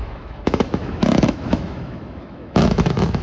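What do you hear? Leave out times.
Fireworks display bangs.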